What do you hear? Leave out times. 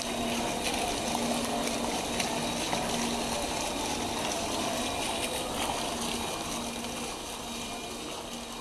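Small fountain jet bubbling up and splashing into a shallow tiled pool, a steady rush of water.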